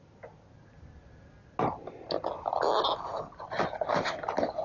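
White cardboard phone box and its insert being handled: a sharp tap about two seconds in, then a run of light clicks, scrapes and rustles.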